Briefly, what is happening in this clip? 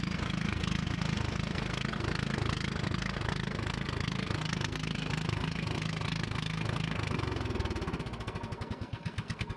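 Craftsman garden tractor's Kohler engine running with no muffler fitted, loud and steady.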